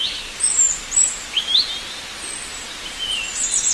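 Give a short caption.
Birdsong: several small birds chirping and trilling in short high calls, one after another, over a faint steady hiss.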